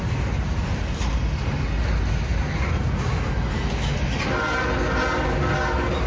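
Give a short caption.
CSX freight train passing at speed.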